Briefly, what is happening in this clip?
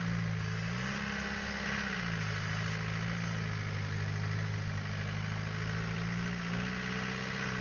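Land Rover Defender's turbocharged 2.9-litre engine working under load as the truck crawls through a deep rut, its revs rising and falling repeatedly as the throttle is fed in and backed off.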